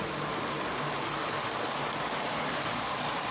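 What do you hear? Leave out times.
Model train, a red and cream TEE diesel multiple unit, rolling past on its track: a steady rush and rattle of metal wheels on rails with a few faint clicks, growing louder as the train comes close.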